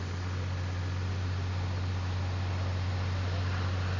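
Engine of an RC BD-5J model jet running in flight: a steady, even rush over a strong low hum.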